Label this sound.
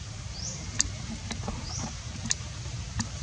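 clicks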